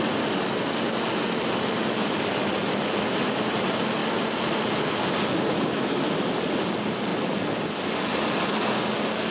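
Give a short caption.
75-tonne-thrust kerosene and liquid-oxygen rocket engine roaring steadily during a long static firing test, a continuous rush of noise with a faint steady hum under it.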